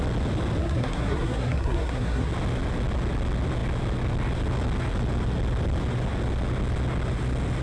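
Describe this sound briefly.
Loud, steady rush of wind on the microphone over the low hum of a vehicle's engine cruising along a road.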